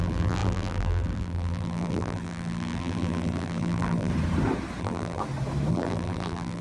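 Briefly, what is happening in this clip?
Off-road truck engine running at low crawling speed over boulders, its note stepping up and down as the throttle is worked. Rocks knock and scrape under the tyres throughout.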